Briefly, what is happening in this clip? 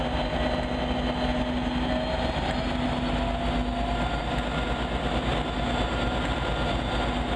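Class 57 diesel-electric locomotive's engine working as it pulls a train away.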